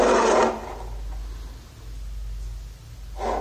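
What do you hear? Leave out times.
Magnetic rods and metal balls clicking and clacking together as they snap into place.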